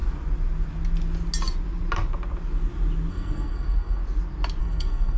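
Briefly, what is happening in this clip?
A few light clicks and clinks of hard objects being handled.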